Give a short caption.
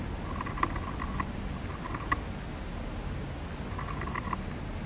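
Chipmunks gnawing and shucking corn: irregular short scratchy crunches, with a few sharp clicks.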